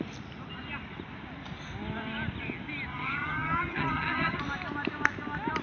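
Distant shouts and calls of players in an outdoor field game, growing from about one and a half seconds in, over a low steady rumble.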